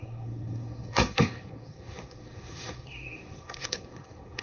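A traditional longbow being shot: a sharp thump of the string on release about a second in, then a second crack a fifth of a second later as the arrow strikes the target. A fainter click follows a few seconds later.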